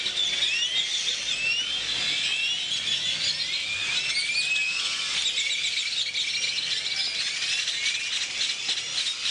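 A large flock of birds chirping loudly in the trees: a dense chorus of many overlapping short rising whistles and chirps.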